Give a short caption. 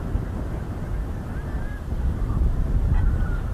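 Wind buffeting the microphone in a steady low rumble, with a few faint, short calls that rise and fall in pitch.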